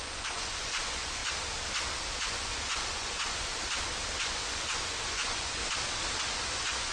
Malton, UK - potato irrigation ...
potato irrigation ... bauer rainstar e 41 to irrigation sprinkler ... xlr sass on tripod to zoom h5 ... on the outside of the sprinkler's arc as it hits the plants and trackway with its plume of water ... no idea why find this so fascinating ... must be old age and stupidity in abundence ...